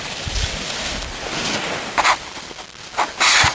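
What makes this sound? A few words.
wind noise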